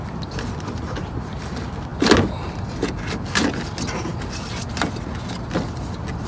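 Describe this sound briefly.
Scattered clicks, rattles and knocks of hand work on headlight wiring connectors and plastic parts, over faint steady background noise.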